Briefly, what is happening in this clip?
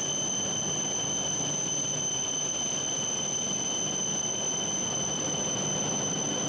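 E6-series Komachi shinkansen, coupled to an E5 Hayabusa, pulling slowly into the platform.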